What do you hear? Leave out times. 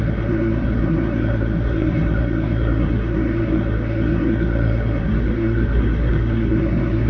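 Outboard motor of a small fishing boat running steadily at trolling speed, with a steady low engine note.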